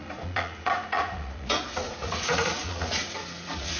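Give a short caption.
Chopped onion sizzling in hot oil in a stainless steel saucepan, stirred with a wooden spoon in short repeated strokes that scrape against the pan.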